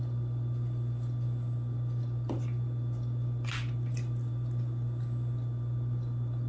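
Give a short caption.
A fork cutting into a stack of pancakes.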